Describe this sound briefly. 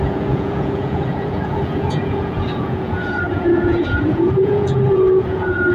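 Interior of a city transit bus under way.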